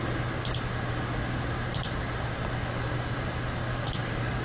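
Three faint computer mouse clicks over near silence, each a close pair of ticks, then a softer single tick near the end.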